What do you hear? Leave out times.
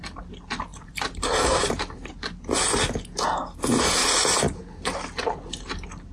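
Close-miked mukbang eating sounds: several loud slurps of spicy jjolmyeon noodles with bean sprouts, with wet chewing and mouth clicks in between.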